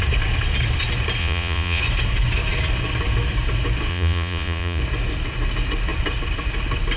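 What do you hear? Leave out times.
The diesel engine of a Caterpillar D6K2 crawler dozer (Cat C7.1) running steadily as the machine drives away, its rumble easing slightly.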